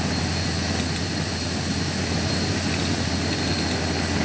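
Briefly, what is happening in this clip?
Vacuum-cleaner blower running with a steady hum, feeding air into a homemade kerosene-burning air-breathing jet engine.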